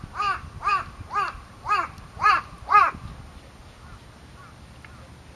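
A crow cawing: a run of seven harsh caws, about two a second, getting louder, stopping about three seconds in.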